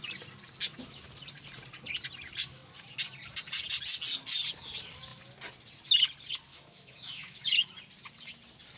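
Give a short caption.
Budgerigars chirping in an aviary: many short, sharp calls scattered throughout.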